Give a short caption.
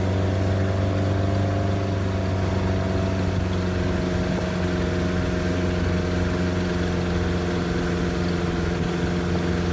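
Tow boat's engine running steadily under way, with wind and rushing water over it.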